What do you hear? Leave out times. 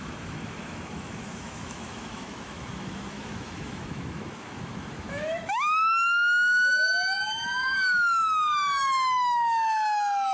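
Fire engines' diesel engines running as they pull out.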